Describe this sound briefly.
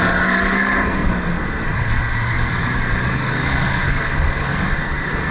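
City street traffic heard from a moving bicycle, with wind rumbling on the microphone throughout.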